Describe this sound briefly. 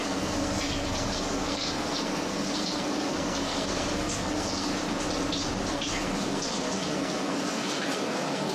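Food sizzling in a frying pan, a steady hiss with irregular crackles and pops. A steady low hum runs underneath.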